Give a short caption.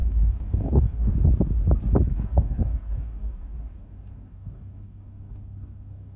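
Vehicle noise heard from inside the cab: a loud low rumble with a quick run of knocks and rattles as the vehicle moves over the road.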